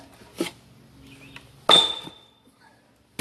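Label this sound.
hammer and wedge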